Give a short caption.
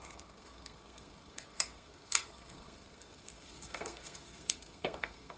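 Small scissors snipping around a thin clear plastic cockpit canopy: scattered faint, sharp snips at irregular intervals, with light rustling of the plastic sheet between them.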